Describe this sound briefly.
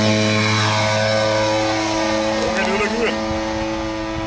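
Single-cylinder gasoline two-stroke engine (a DLE-55) of a large RC model plane running at high throttle through the takeoff run and climb-out.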